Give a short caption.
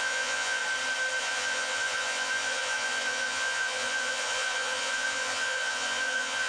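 Four high-speed spindles of a multi-head CNC wood router running together while carving wood, a steady high-pitched whine over the hiss of the bits cutting.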